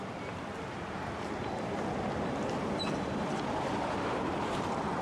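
Steady rushing outdoor background noise that grows slightly louder through the middle, with a faint short chirp about two and a half seconds in.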